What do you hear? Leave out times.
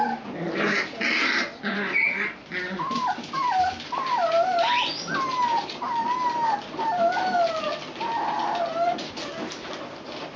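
Puppies play-fighting.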